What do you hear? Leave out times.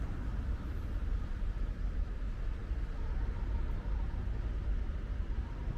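City street traffic: cars and vans driving past on tarmac, a steady low rumble of engines and tyres.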